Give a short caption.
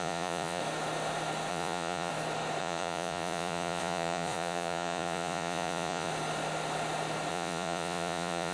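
Handheld mattress vacuum cleaner running steadily on a mattress, a continuous motor hum and whine with suction hiss.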